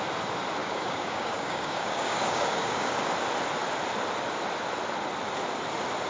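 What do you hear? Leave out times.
Ocean surf breaking on a beach.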